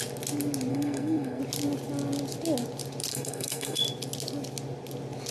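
Slime being squeezed and kneaded by hand, giving many short, irregular crackling clicks and pops.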